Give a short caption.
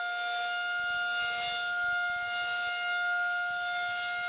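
Federal Signal 2001 DC rotating outdoor warning siren sounding a steady, loud single-pitch tone, the alert (steady) signal, with no rise or fall in pitch. The level swells and dips slightly as the horn turns on its pole.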